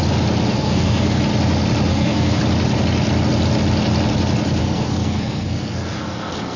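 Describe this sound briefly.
Propeller airliner's piston engines running, a steady pulsing drone with propeller beat.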